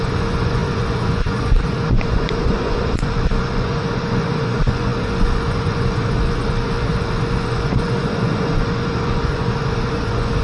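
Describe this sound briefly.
Uneven low rumble and a steady hum of background noise, with a few sharp taps of a stylus on a tablet screen as points are plotted.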